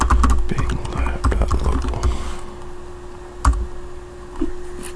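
Computer keyboard typing: a quick run of keystrokes, then after a pause a single louder keystroke as the Enter key is pressed, over a faint steady hum.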